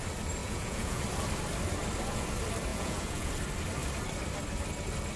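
Motor-driven sugarcane juice press running steadily: its chain-driven steel rollers crush a bundle of cane with a low, even hum.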